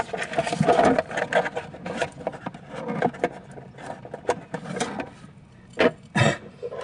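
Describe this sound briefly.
Irregular clicking, scraping and rustling of hands handling plastic parts and wiring inside a 3D printer's plastic enclosure, as wires are tucked around the base board, with louder bursts of handling now and then.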